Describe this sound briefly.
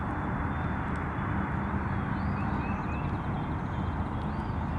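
A steady low rumble of distant engine noise.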